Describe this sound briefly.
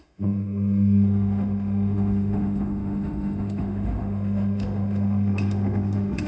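Midea front-loading washing machine turning its drum in the wash cycle.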